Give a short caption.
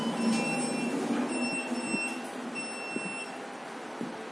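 Fujitec elevator car travelling downward.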